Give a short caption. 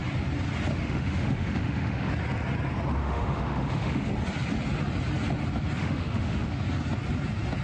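Passenger train of maroon coaches rolling along the track, a loud, steady low rumble.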